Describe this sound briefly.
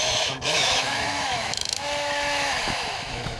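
Small electric motors whining in short spurts, the pitch rising and falling.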